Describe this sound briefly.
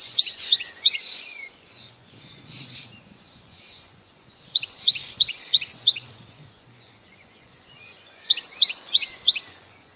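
European goldfinch singing.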